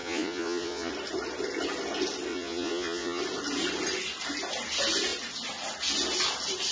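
Water running steadily from a tap or pipe during the water heater's plumbing hook-up.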